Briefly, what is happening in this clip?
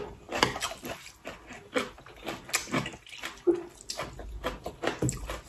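A person chewing a mouthful of duck noodles close to the microphone.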